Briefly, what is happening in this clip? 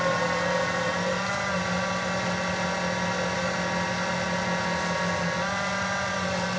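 Wood lathe spinning flannel and cotton buffing wheels at about 1100 RPM, a steady motor hum and whine while a wax-coated pen blank is buffed against them. The pitch dips slightly a few times.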